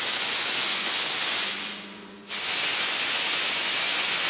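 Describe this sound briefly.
Tesla coil discharging, a continuous harsh buzz of sparks as its arcs strike a hanging metal cylinder.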